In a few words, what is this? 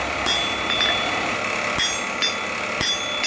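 hammer on anvil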